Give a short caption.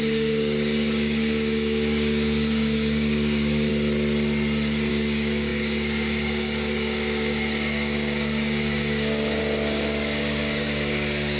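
Excavator's diesel engine running steadily up close, at an even speed with small shifts in pitch now and then.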